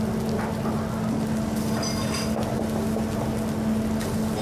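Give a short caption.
Sizzling on a hot teppanyaki steel griddle as a mound of cooked white rice is dropped onto it and heats, with a few short sharp clicks. A steady low hum runs underneath.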